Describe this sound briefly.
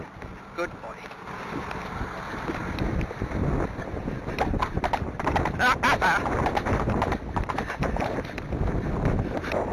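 A John Deere farm tractor passing close by.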